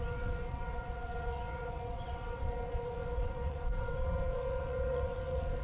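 Outdoor warning sirens sounding together during a test, holding steady tones that blend into a chord, over a low rumble.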